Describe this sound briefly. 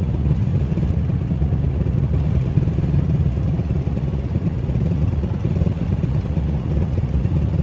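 Honda Click 125i scooter's single-cylinder engine running with a steady low rumble that does not let up.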